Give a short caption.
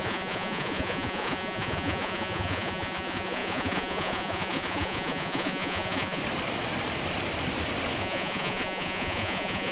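River whitewater rapids rushing steadily.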